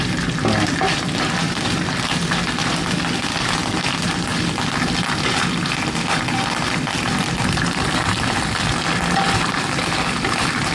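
Garlic and shrimp paste (bagoong) sizzling in hot oil in a nonstick frying pan, with steady fine crackling, while a spatula stirs and scrapes through it.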